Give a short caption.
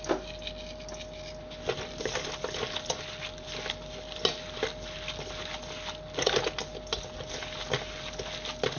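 Ice cubes clattering against a stainless steel bowl as a gloved hand stirs them. After a cut, a steady kitchen hum runs under irregular clicks, scrapes and knocks as ground pork is mixed by hand in a steel bowl nested over the ice bowl.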